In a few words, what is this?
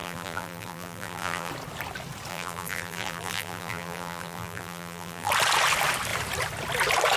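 waves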